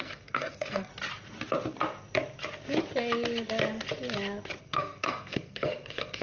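A spatula knocking and scraping against the sides of a plastic mixing bowl while stirring thick cheesecake batter, in repeated sharp taps about two a second.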